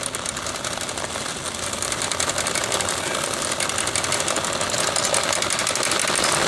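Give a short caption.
A bicycle and a towed inline skater rolling over asphalt with a fast, even clicking rattle that grows louder as they come near and pass.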